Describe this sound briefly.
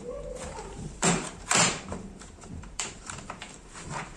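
Plastic snap clips of an Acer Aspire ES1-531 laptop's upper cover popping loose as a guitar pick pries the cover off: sharp clicks.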